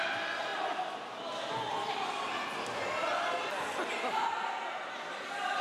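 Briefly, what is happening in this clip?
Coaches and spectators shouting over one another in a large, echoing gym hall.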